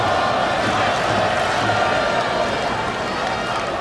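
Baseball stadium crowd: a steady wall of many voices cheering and chanting.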